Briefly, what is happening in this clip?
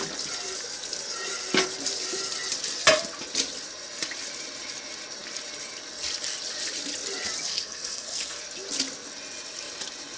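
Kitchen faucet running into a stainless steel sink while a ceramic bowl is scrubbed with a sponge under the stream, with a few sharp knocks along the way.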